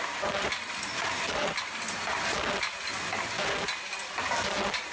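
MB-C12 medium-speed paper cup forming machine running at production speed. Its mechanism knocks in a repeating pair of sharp clacks about once a second, in step with its rate of roughly 65–75 cups a minute.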